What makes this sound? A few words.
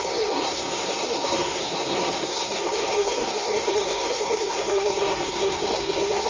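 vehicle engine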